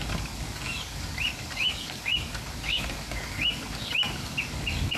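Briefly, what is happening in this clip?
Small birds singing in runs of short, quick chirps, with several low rumbles in between.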